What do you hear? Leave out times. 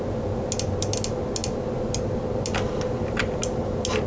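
Computer mouse and keyboard clicks: about fifteen light, irregular clicks over a faint steady hum.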